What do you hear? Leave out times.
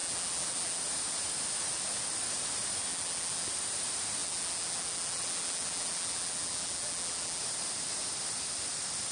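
Fountain jets and water cascading down a stepped stone water wall, a steady splashing rush.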